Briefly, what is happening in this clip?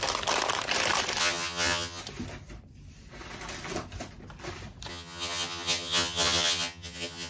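Crinkling wrapping of a small advent package being unwrapped by hand.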